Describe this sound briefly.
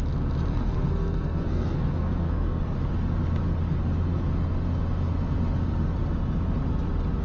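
A car driving: steady engine and tyre rumble, without a break.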